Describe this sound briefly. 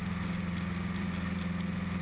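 Cessna 150's four-cylinder Continental O-200 engine and propeller running steadily at takeoff power through the takeoff roll and climb-out.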